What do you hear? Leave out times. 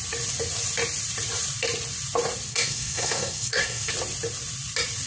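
Chopped garlic sizzling in a little olive oil in a pot, stirred with a wooden spatula that knocks and scrapes against the pot many times.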